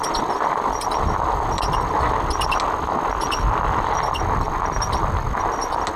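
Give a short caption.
Fat-bike tandem rolling over a loose gravel road: the steady crunch of fat tyres on stones, with irregular small clicks and rattles from the bike, which the riders think might be a pedal or the chain.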